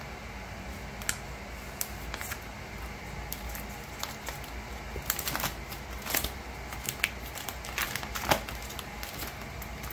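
Light crinkling and rustling of photocards, their plastic sleeves and binder pages being handled, with scattered small clicks. It grows busier in the second half.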